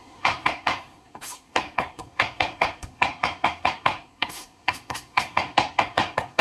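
Kitchen knife chopping fresh cilantro on a plastic cutting board: quick, even knocks of the blade on the board, about five a second, with two short breaks.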